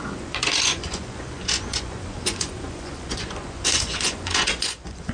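Small hard plastic Playmobil parts clicking and clattering as they are handled and set down on a tabletop. The clicks come irregularly, a dozen or so, the loudest about half a second in and around four seconds in.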